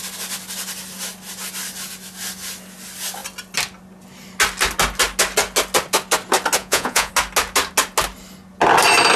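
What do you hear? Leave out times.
Crushed ice in a stainless steel roasting pan being salted and worked, making a salt-ice bath to chill a cold plate for rolled ice cream.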